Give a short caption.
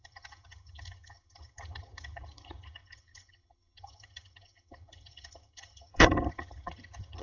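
Underwater reef crackle: faint irregular clicks and ticks, typical of snapping shrimp.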